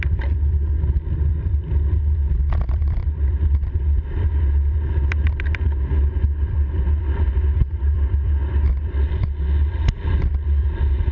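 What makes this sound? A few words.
wind noise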